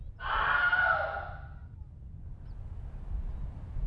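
A single long yell heard from a distance, starting about half a second in and lasting about a second and a half, over a low steady rumble.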